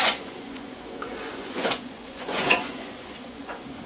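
A Metabo cordless drill running briefly with a sharpened twist bit cutting into steel, stopping about a third of a second in. Then a few faint, light clicks, as metal chips are handled.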